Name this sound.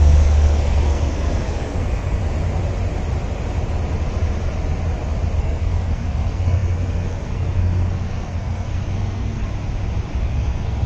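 background noise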